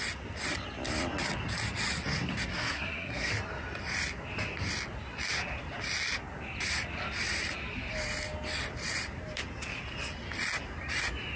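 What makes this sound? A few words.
chalk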